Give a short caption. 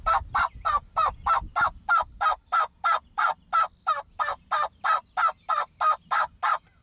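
Turkey yelping.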